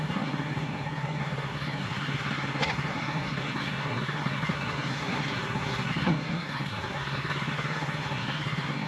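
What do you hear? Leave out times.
Norwood LumberMate LM29 portable bandsaw mill's engine running at a steady speed, with a few short knocks and clatters scattered through as the sawhead and log are worked.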